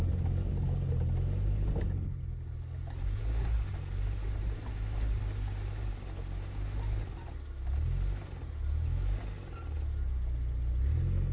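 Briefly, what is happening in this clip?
Off-road vehicle's engine running at low speed while crawling up a rocky dirt trail, a steady low rumble that swells and dips with the throttle. Scattered clicks and knocks run through it.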